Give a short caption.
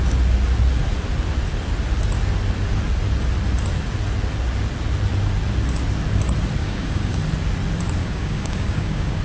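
Computer mouse buttons clicking, about nine sharp ticks spread out and some in quick pairs, over a faint low hum.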